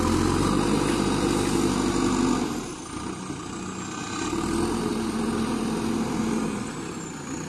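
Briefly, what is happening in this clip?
JCB 3DX backhoe loader's diesel engine running under load as the front loader bucket works soil.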